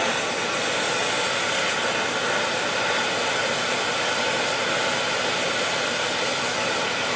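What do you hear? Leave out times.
Torch gouging old weld and cracked steel out of the grapple ear mount on a John Deere 748H skidder: a steady, noisy hiss.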